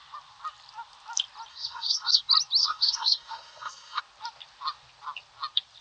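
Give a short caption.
Birds calling.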